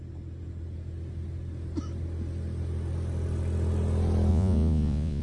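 Low engine hum of a passing motor vehicle, growing louder to a peak about four to five seconds in and then fading. A single sharp click about two seconds in.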